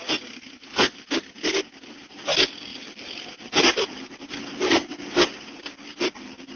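Truck driving off-road through mud, heard from inside the cab. The engine runs steadily under a string of loud, irregular knocks and thuds, sometimes several a second, as the truck jolts through the mud.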